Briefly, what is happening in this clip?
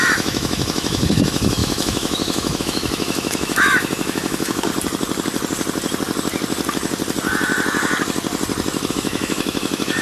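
Water sloshing and splashing as a bamboo-and-mesh prawn trap is handled and lifted out of pond water, over a steady low hum, with birds calling now and then.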